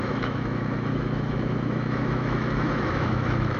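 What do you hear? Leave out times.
Motorcycle running at road speed, its engine note steady under wind and road noise.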